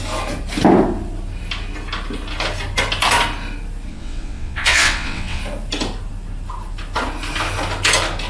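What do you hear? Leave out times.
Hands working inside an open desktop computer case as a PCIe expansion card is fitted: scattered clicks, knocks and scrapes of metal brackets and parts being handled.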